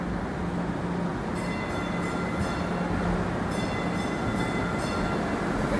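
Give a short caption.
MBTA Green Line light-rail train heard from a rider's position, running with a steady rumble and a low hum.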